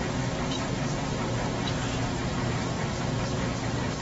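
Fingertip rubbing on pressed powder eyeshadow pans and swiping onto the skin of the back of a hand: several short, soft, faint swishes. A low steady hum runs underneath.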